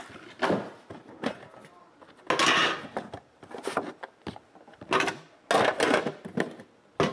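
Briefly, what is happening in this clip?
Hands handling and opening a cardboard trading-card box: irregular scrapes, rustles and taps as the outer box is opened, the inner lid lifted and the small red card box slid out.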